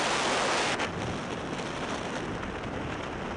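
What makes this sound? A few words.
wind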